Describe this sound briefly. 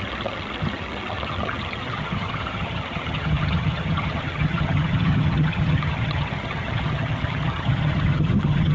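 Steady rushing hiss of stream water.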